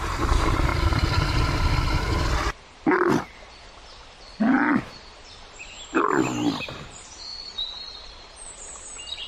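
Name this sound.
bear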